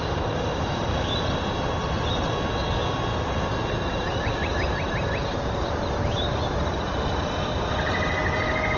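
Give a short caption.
Distant electric motor of an AXN model plane whining faintly and steadily, its pitch sliding slowly as it flies. Wild calls over it.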